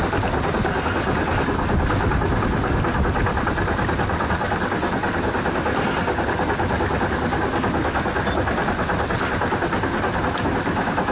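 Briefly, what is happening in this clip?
Sailboat's inboard auxiliary engine running steadily at a low, even pace as the boat motors under power with its sails furled.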